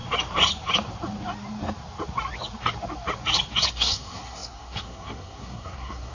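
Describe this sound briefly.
Baby monkey crying in a run of short, high-pitched squeals.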